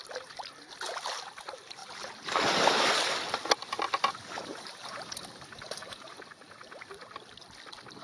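Water splashing and sloshing around an elephant wading through swampy water, with a louder rush of splashing lasting about a second, about two seconds in.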